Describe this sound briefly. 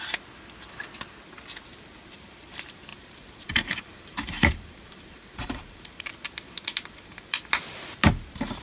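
3D-printed plastic hex tiles clicking and snapping as they are handled and fitted together.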